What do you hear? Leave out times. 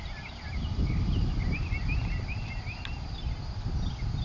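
Outdoor arena ambience: a steady low rumble with the faint hoofbeats of a horse loping on sand.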